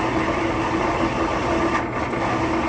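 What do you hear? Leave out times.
Vertical-horizontal metal-cutting bandsaw, set at its lowest speed, cutting through a steel wrench with the blade chattering against the work.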